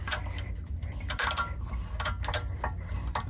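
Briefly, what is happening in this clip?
Scattered light metallic clicks and taps from a Predator 212's valve train as a rocker arm is pushed back over against its valve spring and the push rod is seated under it.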